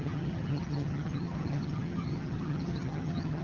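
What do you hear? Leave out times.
Birds chirping in many short, high calls scattered throughout, over a steady low rumble of breeze.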